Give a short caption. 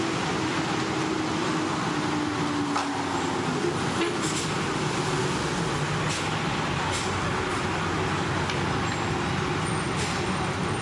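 Heavy city street traffic: a steady din of buses and other motor vehicles.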